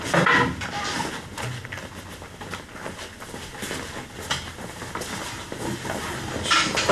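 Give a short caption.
Classroom clatter of pupils getting up and packing away: knocks and scrapes of desks, chairs and school things.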